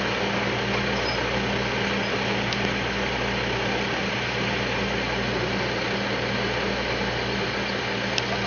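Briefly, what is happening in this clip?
Steam locomotive C58 239 standing with steam up: a steady hiss with a low, even hum underneath.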